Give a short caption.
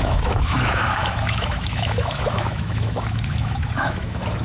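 Pond water splashing and dripping as a soft fabric tackle bag is handled and lifted out of shallow water.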